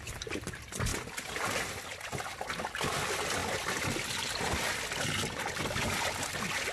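Large fish thrashing at the surface of a water-filled tank, making irregular splashes and sloshing. It starts sparse and becomes a continuous churning splash about two and a half seconds in.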